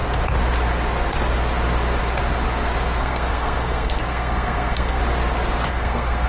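Computer mouse clicks and keyboard keystrokes, a dozen or so sharp irregular clicks, over a steady low electrical hum.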